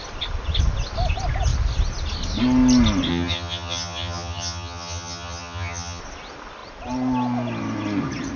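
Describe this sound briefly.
Wild birds singing and calling in open country.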